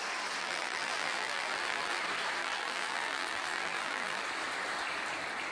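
Audience applauding, a steady wash of clapping that begins to die down at the very end.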